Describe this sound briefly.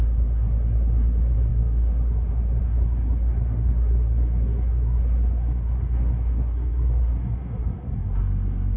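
Heavy truck's diesel engine running steadily under way, a low drone that dips briefly a few times.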